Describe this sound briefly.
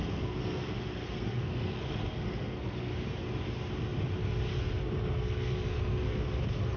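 Small tour boat under way: its engine running steadily with a low hum, and wind buffeting the microphone.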